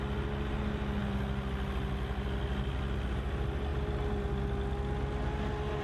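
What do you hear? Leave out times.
Tractor engines running steadily under load as a Ford 5000 drives a one-row Pöttinger forage harvester chopping corn, with a BM Volvo tractor running alongside pulling the silage trailer.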